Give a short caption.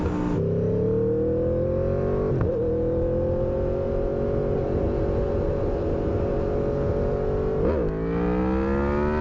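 2021 Aprilia Tuono V4 1100 Factory's V4 engine breathing through an uncatalysed SC Project S1 exhaust, heard from inside the rider's helmet. It revs up hard through several gear changes, with a sharp drop in pitch at each shift.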